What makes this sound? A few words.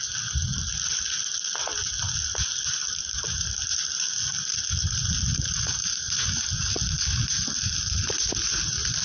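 footsteps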